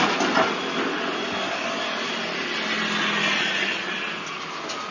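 Komatsu mini excavator dumping a bucket of concrete rubble into a dump truck's steel bed: a few sharp clanks as the debris lands in the first second. Then the excavator's engine and hydraulics run on with a steady whine that swells around three seconds in and eases off.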